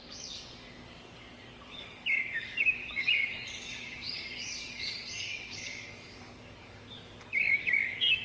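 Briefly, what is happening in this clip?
Small birds chirping.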